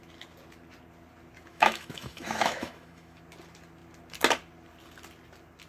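Items and packaging being handled on a table: a sharp knock about one and a half seconds in, a short rustle, and another knock a couple of seconds later, over a faint steady hum.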